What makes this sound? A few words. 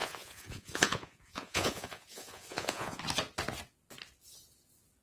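plastic bag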